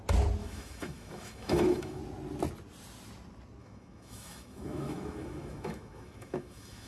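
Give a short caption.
The minibar fridge and drawer of a hotel bedside cabinet being handled. There are a few light clicks.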